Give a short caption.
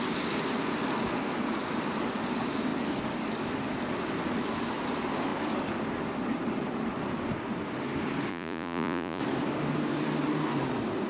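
Steady rush of wind and road noise from a bicycle ridden along a city street, with traffic around it.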